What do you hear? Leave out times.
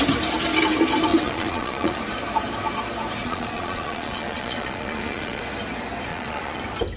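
Kitchen faucet running water into a small watering can being filled, a steady splashing fill that slowly grows quieter.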